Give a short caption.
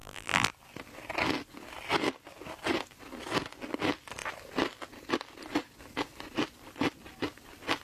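Crunching bites and chewing of a block of frozen shaved ice dusted with matcha powder.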